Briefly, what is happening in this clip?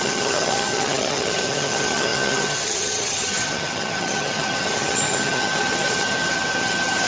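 StrojTOS MC80 five-axis CNC milling machine running a cut: a steady spindle hum with a high whine over a spray of coolant.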